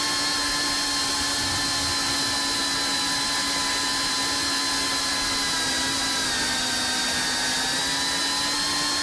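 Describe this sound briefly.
FPV quadcopter's electric motors and propellers giving a steady whine at a held throttle.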